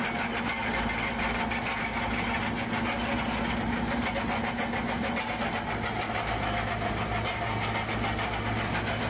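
Wirtgen slipform concrete paver running close up: a steady engine hum with a fast, even rattle from the machine.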